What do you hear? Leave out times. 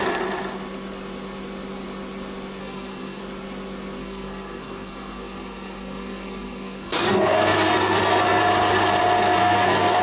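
TV-4 benchtop lathe running with its feed gearbox and lead screw engaged for thread-cutting, its motor humming and gears whirring. It is switched off and on.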